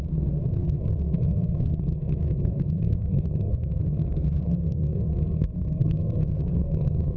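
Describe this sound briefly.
Steady low rumble from a bicycle-mounted camera while riding slowly uphill: tyre-on-road vibration and wind on the microphone.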